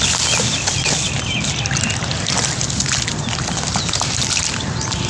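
Hands squeezing and mixing wet sand-cement paste in a plastic tub: wet squelching and gritty crackling with water sloshing.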